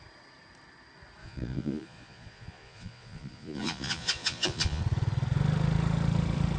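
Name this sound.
motorcycle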